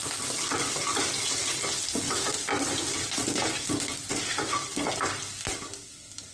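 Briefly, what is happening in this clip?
Mustard seeds, urad dal and chana dal with ginger sizzling and popping in hot oil, stirred and scraped round a metal pot with a wooden spoon.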